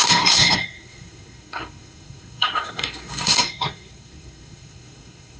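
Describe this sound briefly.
Steel coil springs and retainers clinking and rattling as they are picked up and set into the metal housing of a DCT470 clutch torque damper.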